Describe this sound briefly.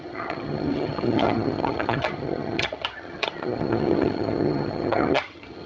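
Plastic clicks of a Phoenix LTX laser tag blaster's reload mechanism as the thumb release is pressed and the ammo core is worked in the grip.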